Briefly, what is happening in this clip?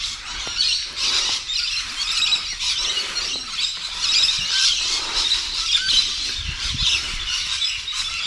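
Birds chirping continuously, with scattered short clicks and a low rumble on the microphone.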